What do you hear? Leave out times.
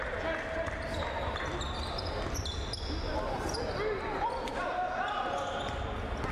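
A basketball being dribbled on a hardwood gym floor during play, with the voices of players and spectators echoing in a large gym.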